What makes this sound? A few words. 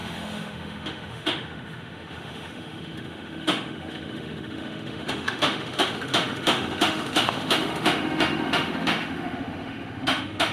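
knocking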